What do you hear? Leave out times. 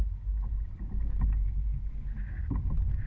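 Small fishing boat under way at sea: a steady low rumble of motor and wind.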